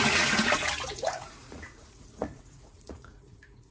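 A stream of recirculated water from the return outlet splashing into the filled tub, dying away over the first second or two as the water is shut off, followed by a few small drips and plops.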